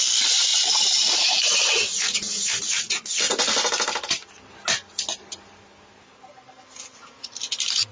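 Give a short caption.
A string of workshop noises cut one after another.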